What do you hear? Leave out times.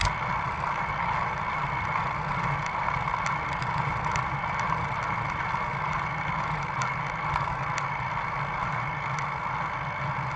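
Riding noise picked up by a camera mounted on a road bicycle: a steady rush of tyres on asphalt and air over the microphone.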